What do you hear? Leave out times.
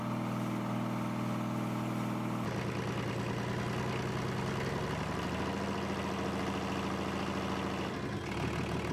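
Diesel engines running on test stands, exhaust led out through a water-spilling hose. One runs steadily.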